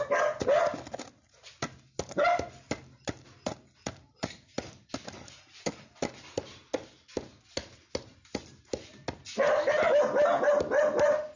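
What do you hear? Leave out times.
A pestle pounding in a mortar, crushing lumps of kamangyan resin and incense toward a powder.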